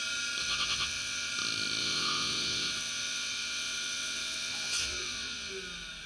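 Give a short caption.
Fuji Electric FK319A-240R 3.5-inch hard drive running with a steady high whine from its spindle, whose bearings are badly worn.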